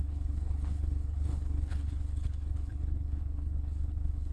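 Side-by-side utility vehicle's engine idling with a steady low hum, with a few faint clicks and clatters over it.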